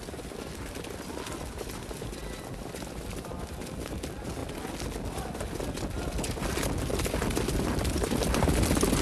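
Hoofbeats of harness-racing pacers pulling sulkies on the dirt track, growing steadily louder as the field comes up behind the mobile starting gate, the rapid clatter thickening in the second half.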